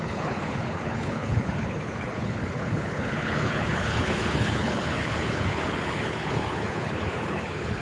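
Steady rumble and rail noise of a KRL commuter electric train running away along the tracks, mixed with a background traffic hum; a brighter hiss swells around the middle.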